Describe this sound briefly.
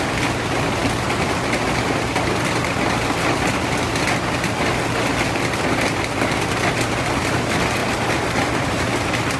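Steady rain falling on palm and bamboo leaves and the ground, an even hiss of countless drops, with a steady low hum underneath.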